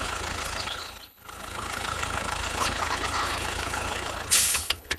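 Engine idling with a steady low rumble; it drops out for a moment about a second in and picks up again. There is a short hiss just before it fades near the end.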